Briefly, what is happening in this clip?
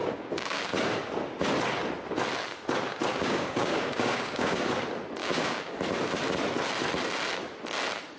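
A 30 mm firework cake firing shot after shot in quick succession, each shell launching and bursting.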